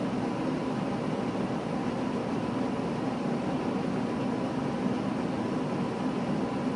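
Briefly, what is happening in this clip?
Steady background hiss with a faint constant hum, unchanging throughout; no distinct handling sounds stand out.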